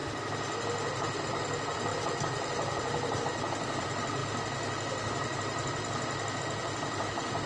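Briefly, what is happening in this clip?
Usha Janome Allure DLX domestic sewing machine running steadily, stitching free-motion embroidery through fabric stretched in a hoop.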